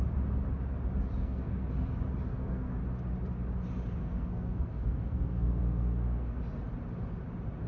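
Chevrolet Corsa heard from inside the cabin while driving on a highway: a steady low engine drone mixed with tyre and road noise.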